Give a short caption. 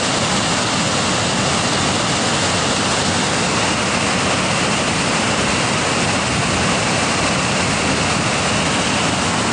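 Steady rush of water pouring through a weir and running down a shallow, rippling stream.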